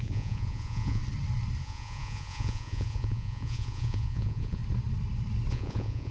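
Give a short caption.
Mountain bike ride noise picked up by a mounted action camera: a steady low wind rumble on the microphone, with scattered clicks and rattles as the bike goes over bumps on a leaf-covered dirt trail.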